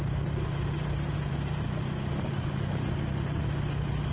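Harley-Davidson Road King's V-twin engine running steadily at cruising speed on the highway, under a constant rush of wind and road noise.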